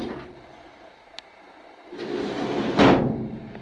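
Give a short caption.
Drawers and cabinet doors of a workbench being opened and shut.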